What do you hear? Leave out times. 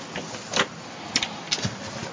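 Climbing gear clinking and handling on rock: irregular sharp clicks and knocks of metal hardware, with scuffs.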